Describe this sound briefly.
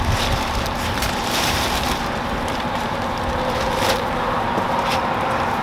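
Plastic bags crinkling and packing foam rustling as battery packs are unwrapped by hand, with scattered sharp clicks, over a steady background hum.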